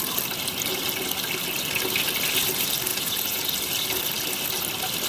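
A steady stream of water pouring onto a ThruNite Ti5 penlight's metal body and splashing off it onto stone, as a water-resistance test.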